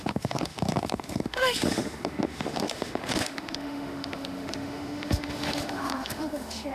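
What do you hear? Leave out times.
Garbage truck working a wheelie bin: a run of rattling knocks and clatter ending in one loud bang.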